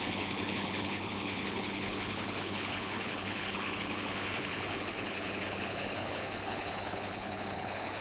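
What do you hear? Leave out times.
Engine-driven grain auger running steadily, carrying shelled corn up into a grain bin, with a constant low hum.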